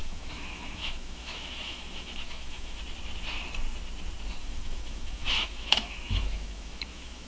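Foam sponge brush dabbing paint onto a small diecast car body, a run of soft scratchy dabs over a steady low hum. A couple of sharp clicks come about five and a half seconds in, followed by a dull thump.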